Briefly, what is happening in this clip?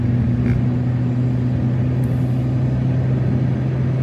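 Steady drone inside a car cruising at highway speed on a wet road: a constant low engine and drivetrain hum over a hiss of tyre and road noise.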